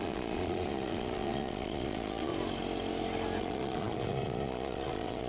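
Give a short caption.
A bumper boat's small Yamaha outboard motor running steadily at close range.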